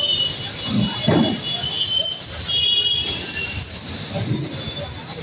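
Busy street traffic noise with high, thin squealing tones that come and go throughout.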